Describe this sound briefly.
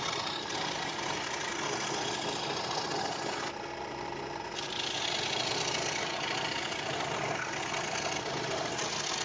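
Scroll saw running, its reciprocating blade cutting a curved line through a thin wood panel.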